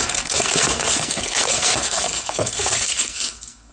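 Plastic shrink wrap being torn and peeled off a boxed pack of trading cards, crinkling in quick irregular crackles that die away shortly before the end.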